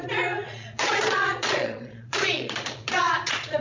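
A group clapping out a cheer rhythm: a series of sharp hand claps starting about a second in, with voices shouting chant words between the claps.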